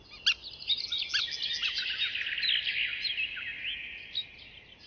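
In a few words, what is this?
bird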